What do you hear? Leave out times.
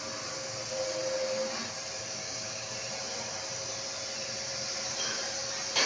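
Steady background noise with a faint hum.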